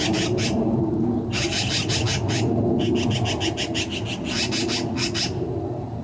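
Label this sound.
magpie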